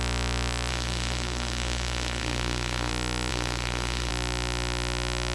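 Steady electrical mains hum: a low buzz made of evenly spaced tones, with no other sound over it.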